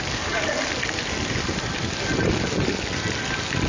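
Floor-fountain water jets spraying up from grates in the paving and splashing back down onto the stone, a steady rain-like pattering.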